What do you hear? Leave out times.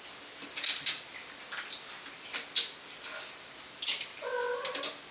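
Bottle caps clicking and skittering on the bathtub floor as kittens bat them about, in scattered sharp taps.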